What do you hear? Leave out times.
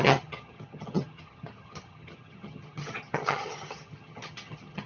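Packing noises: a cardboard box and plastic wrapping rustling and being handled, with scattered sharp knocks and clatters as things are put into a suitcase.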